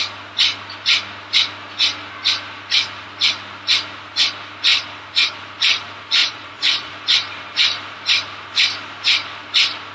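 Kapalabhati breathing: short, forceful exhalations pumped out through the nose in a steady rhythm of about two a second, with quiet passive inhalations between them.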